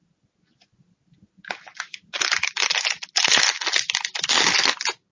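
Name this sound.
card pack wrapper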